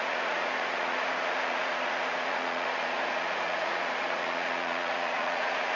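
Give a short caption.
Single-engine light aircraft's piston engine and propeller running steadily at climb power, heard inside the cockpit during the climb-out just after takeoff.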